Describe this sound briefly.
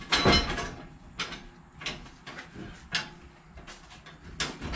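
Handling noise and footsteps: a string of irregular light knocks and clicks.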